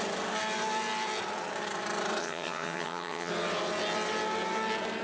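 A pack of Micro 600 sprint cars racing, their 600cc motorcycle engines running at high revs, several engine notes overlapping and shifting in pitch. Loud and steady throughout.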